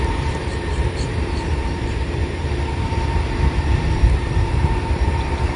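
Distant jet airliner's engines: a steady low rumble with a faint steady whine over it.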